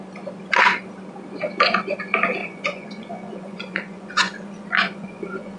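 Hard plastic clicks and taps as the inner inserts are pushed and snapped into plastic paleta (popsicle) molds, the sharpest click about a second in. A faint steady hum runs underneath.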